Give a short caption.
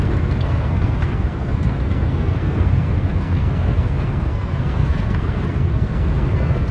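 Steady low rumble of wind buffeting the camera microphone, with the wash of sea surf under it.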